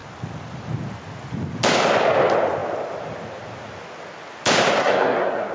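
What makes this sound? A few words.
rifle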